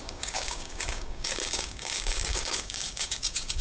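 Small clear plastic bags of diamond-painting drills crinkling as they are handled and sorted, in quick clusters of rustles, busiest a little past halfway.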